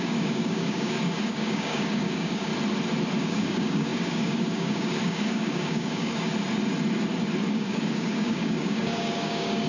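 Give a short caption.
Industrial waste-burning furnace in operation: a steady rushing noise of fire and blowers, with a few steady humming tones over it.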